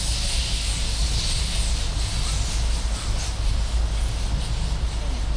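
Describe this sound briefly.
Narrow-gauge Double Fairlie steam locomotive hissing steam from its open cylinder drain cocks as it pulls away.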